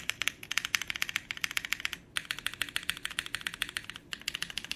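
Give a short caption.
Typing on a custom 65% mechanical keyboard: polycarbonate Bakeneko65 case with a stainless steel weight, POM plate on a gummy o-ring mount, broken-in lubed Whipped Cream linear switches and Cherry Taro keycaps.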